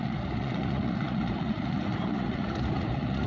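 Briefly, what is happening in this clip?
Low, uneven rumble of a large container ship passing close by, mixed with wind buffeting the microphone, growing slowly louder.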